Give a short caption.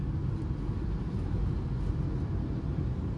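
Cabin noise of a Citroën C3 with a 1.0 three-cylinder engine cruising at highway speed on a wet road: a steady engine drone under tyre and road noise.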